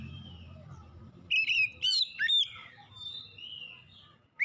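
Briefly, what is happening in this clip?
Male Oriental magpie-robin singing.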